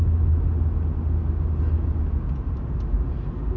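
A steady low rumble with no distinct events, heard through a pause between sentences.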